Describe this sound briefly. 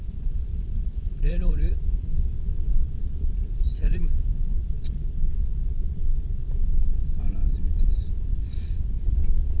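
Car cabin rumble from the tyres rolling over a cobblestone road: a steady low drone, with faint voices now and then.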